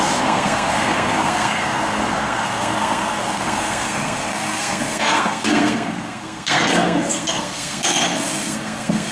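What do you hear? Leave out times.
String mop pushed and dragged over wet floor tiles, a steady wet scrubbing swish.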